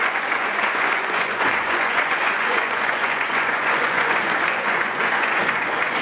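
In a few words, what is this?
applause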